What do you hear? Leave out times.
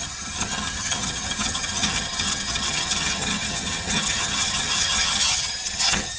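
Power drill whining as a large bit bores through the plastic wall of a milk crate, with a grinding rasp of plastic being cut.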